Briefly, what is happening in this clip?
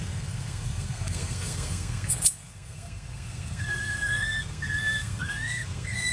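A baby macaque's high, whistle-like cries.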